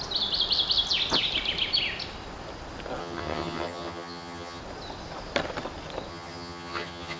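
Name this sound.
songbird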